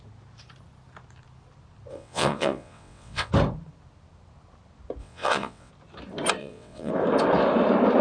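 A few sharp clicks and knocks of the truck's camper shell hatch being unlatched and lifted and the tailgate being lowered, then, about seven seconds in, a long steady rolling noise as a heavy plywood drawer is pulled out on skateboard-bearing slides.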